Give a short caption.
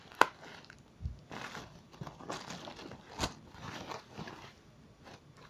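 Foam packing wrap and a clear plastic bag rustling and crinkling as they are torn open and handled.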